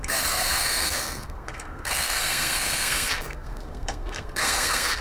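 Small handheld electric screwdriver whirring in three short runs, with brief pauses between them, as it drives screws into a tripod's metal mounting plate.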